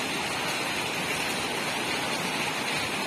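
Heavy rain pouring down onto a flooded yard, with the floodwater running across it: a steady, even hiss of water.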